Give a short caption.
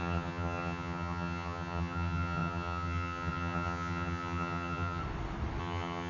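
Freight cars rolling slowly through a rail yard: a low rumble.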